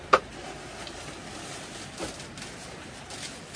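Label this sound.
plastic bag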